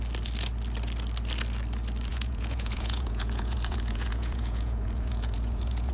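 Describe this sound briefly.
Clear plastic shrink wrap being picked at and peeled off a DVD case with the fingers.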